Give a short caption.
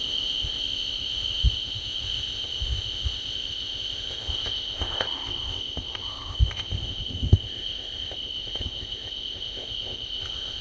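Steady, high-pitched chorus of night insects, an unbroken trill. A few faint clicks and knocks sound over it.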